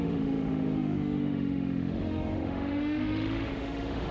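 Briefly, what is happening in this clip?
2020 KTM 690 SMC supermoto's single-cylinder engine under way, its note climbing under throttle and dropping back several times as it accelerates, shifts and eases off.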